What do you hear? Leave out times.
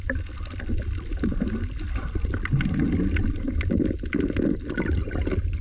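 Muffled water sound heard through a camera held underwater: water swirling and gurgling past the housing.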